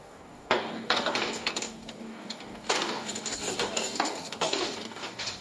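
Heavy steel cell door being unlocked and opened. Clanks and metallic rattling start suddenly about half a second in and last about four seconds, with a brief high metal squeal in the middle.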